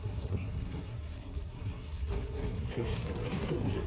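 Open-top sightseeing bus running through town traffic, heard from its upper deck: a steady low engine rumble with road noise and scattered short clicks and rattles.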